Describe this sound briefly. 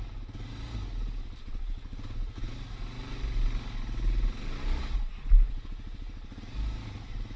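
Suzuki DR-Z dirt bike's single-cylinder four-stroke engine running at low, varying revs on the move.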